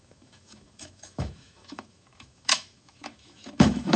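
Handling noise from a clear plastic tub and a PVC pipe fitting pushed through its hole: a few scattered plastic knocks and clicks. The loudest knock comes near the end, as the tub is set down on a wooden table.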